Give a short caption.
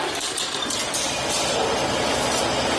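Metal-pressing workshop noise: pressed steel filter discs clinking and clattering in quick, irregular clanks over the steady low hum of running power-press machinery.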